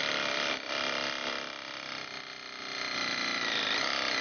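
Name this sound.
reciprocating saw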